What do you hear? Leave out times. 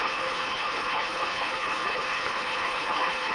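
Hell Feldfernschreiber (Feld-Hell) teleprinter running: its motor and rotating character drum make a steady mechanical whir.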